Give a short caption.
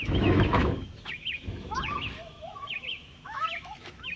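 Small birds chirping repeatedly, short rising and falling calls.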